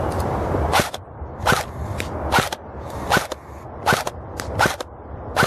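An airsoft rifle, the M27 IAR replica, firing single shots: seven sharp cracks, one about every three-quarters of a second.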